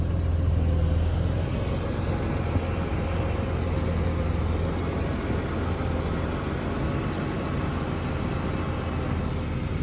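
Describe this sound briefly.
Car engine idling steadily, a low, even hum heard from underneath the car.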